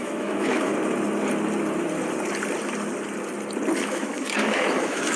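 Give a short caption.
Tense drama soundtrack: sustained drone tones over a steady noise bed.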